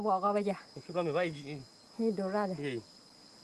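Insects shrilling in one steady high tone, under voices talking in short phrases several times, which are louder.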